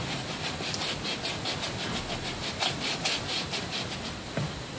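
Ink blending tool scrubbed back and forth over cardstock, a faint, even scratching of about three strokes a second.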